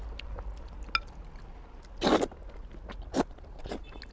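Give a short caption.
Close-up slurping and chewing of noodles: irregular short wet slurps and chews.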